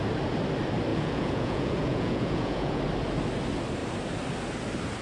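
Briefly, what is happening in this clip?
Steady rush of a waterfall's cascading water.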